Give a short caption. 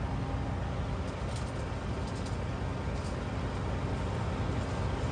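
Heavy diesel engine of a Claas Lexion combine harvester idling steadily, heard from the cab.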